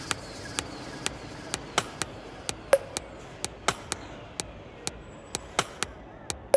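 A run of irregular sharp clicks, two or three a second, over a faint steady hiss.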